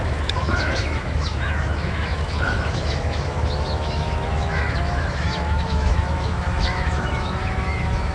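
Birds calling in an orchard: many short chirps and calls scattered throughout, with a longer drawn-out call in the second half, over a steady low rumble.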